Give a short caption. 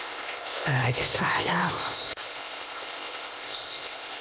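Steady rain falling, an even hiss throughout.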